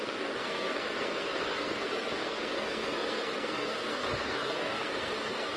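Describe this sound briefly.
Steady rushing background noise that stays even throughout, with no distinct events.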